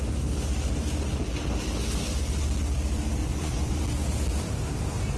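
A passenger river boat's engine running with a steady low rumble, with wind buffeting the microphone.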